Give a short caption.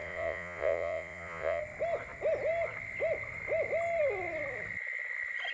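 Night wetland sounds of frogs calling: a steady high-pitched chorus runs throughout.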